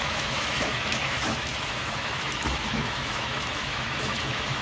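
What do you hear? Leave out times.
Starch-coated chicken wing pieces deep-frying in a wok of hot oil: a steady, even sizzle of bubbling oil.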